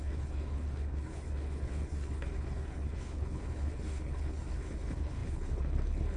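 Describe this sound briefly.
Pickup truck on the move: a steady low rumble of engine and road noise heard from inside the cab.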